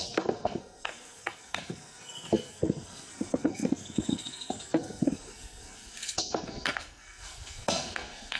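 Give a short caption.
Capuchin monkey hammering a stone against a wooden log: a string of sharp, irregular knocks, some single and some in quick runs of several strikes.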